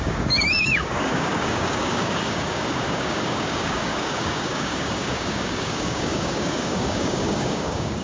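Ocean surf breaking and washing up a beach, a steady rushing noise. About half a second in, a brief high-pitched squeal of a voice rises and falls over it.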